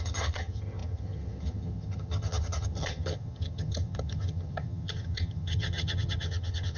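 Fine sandpaper rubbing on a small plastic Brickarms Modcom pin, sanding it down for a snugger fit: a faint, irregular scratching with scattered sharp little ticks.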